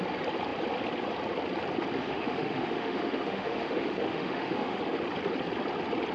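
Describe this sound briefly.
Shallow stream running over stones, a steady babble of water.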